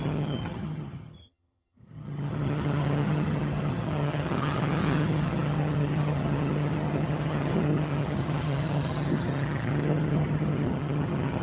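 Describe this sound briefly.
Motorcycle engine running steadily while riding slowly, heard from the saddle.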